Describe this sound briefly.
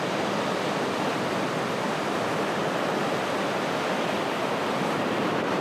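Ocean surf washing onto a beach at low tide: a steady rush of breaking water that swells and eases gently in loudness.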